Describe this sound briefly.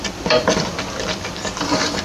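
Wooden spatula stirring thickening mango jam in a non-stick pan: irregular light clicks and scrapes of the spatula against the pan through the sticky syrup.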